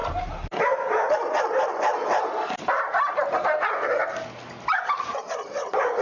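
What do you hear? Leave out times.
Dogs barking aggressively, one bark hard on the next.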